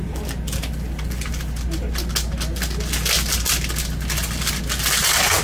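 Plastic card-pack wrapper crinkling and tearing as it is pulled open around a stack of trading cards. The crinkling comes in two louder bursts, about three and five seconds in, after faint clicks of cards being handled.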